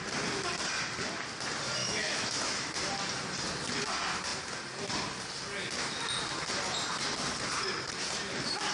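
Boxing gloves landing on heavy punching bags: repeated, irregular thuds in a reverberant gym, over indistinct background voices.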